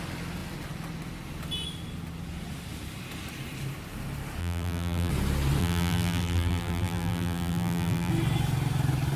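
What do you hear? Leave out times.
Traffic on a wet road in the rain: motorbikes and scooters passing, their engines swelling and fading over a steady hiss of tyres and rain.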